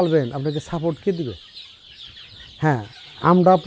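A crowded flock of young deshi chicks peeping continuously, a dense chorus of many short, high chirps overlapping without a break.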